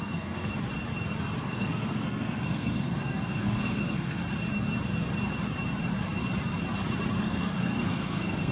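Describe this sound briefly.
Steady outdoor background.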